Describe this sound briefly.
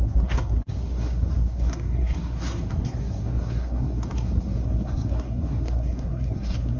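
A Maltese dog chewing and crunching pieces of boiled cabbage and cucumber from a bowl, with many quick crunches and mouth clicks.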